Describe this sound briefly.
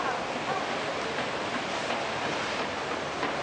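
Busy city street ambience: a steady wash of noise with indistinct voices of passers-by.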